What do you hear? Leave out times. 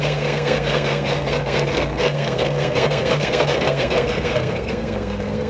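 Race car engine heard from inside the car, running steadily with its note slowly falling.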